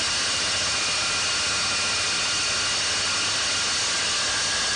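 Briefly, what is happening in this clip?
RT-160 handheld core drill running steadily as its core bit cuts into a masonry wall, together with a vacuum cleaner drawing off the drilling dust through a hose at the bit: a steady high whine over a constant hiss.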